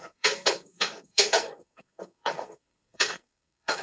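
A run of short, irregular scraping and rustling noises from kitchen work at the stove, about one every half second, cut off sharply between each.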